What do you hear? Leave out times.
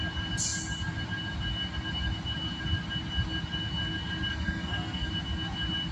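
Union Pacific diesel locomotives moving slowly through the yard.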